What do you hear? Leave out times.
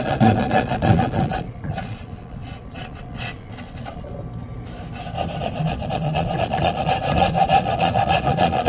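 Fine-toothed hand saw cutting white pine in quick, even strokes: the yarn slot being sawn into the wall of a wooden yarn bowl. It comes in three long spells with short pauses between them.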